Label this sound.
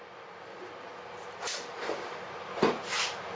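rivet gun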